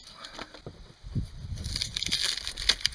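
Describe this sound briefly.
Water-damaged styrofoam core of an RV bunk panel being broken and pulled out by hand: crackling and crunching.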